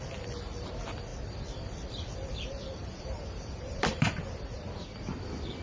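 A shot from an Assyrian-style fiberglass bow: a sharp snap as the string is released, then about a fifth of a second later a second sharp knock as the arrow strikes the carpet-and-foam target.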